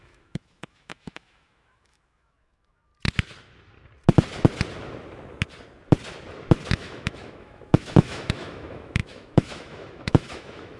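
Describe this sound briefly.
Fireworks being fired: a few scattered bangs and pops, a short pause.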